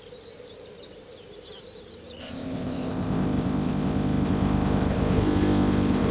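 A few faint high chirps over quiet air. Then, from about two seconds in, the steady drone of a propeller aircraft's engines, heard from inside the cabin, fades in and grows loud.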